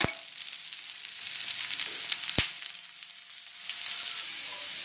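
Sliced onions with grated dry coconut and chopped coriander sizzling in oil on a flat iron tawa, being sautéed over medium heat. A spatula stirs them, with two sharp clicks against the pan.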